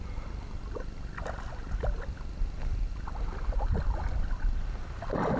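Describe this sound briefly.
A hooked fish splashing and thrashing at the water's surface as it is played in to the bank, with water sloshing against the concrete edge.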